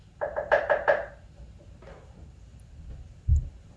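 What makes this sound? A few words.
glass bottles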